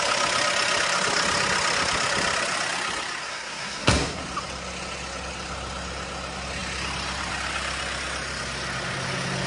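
JLG G9-43A telehandler's diesel engine idling steadily, sounding healthy. A single sharp thump about four seconds in, after which the engine's low hum is heavier.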